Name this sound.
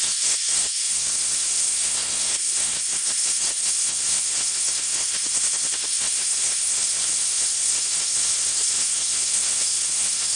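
hiss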